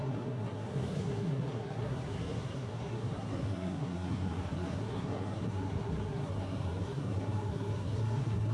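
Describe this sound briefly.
Engines of hot rods and classic cars rumbling as they cruise slowly past.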